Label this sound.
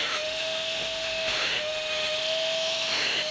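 vacuum cleaner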